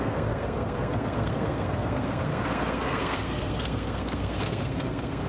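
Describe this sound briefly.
Automatic car wash heard from inside the car.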